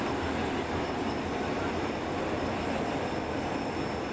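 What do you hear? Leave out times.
Hitachi HID diesel-electric locomotive and its coaches rolling slowly alongside a platform: a steady rumble of engine and wheels on rail.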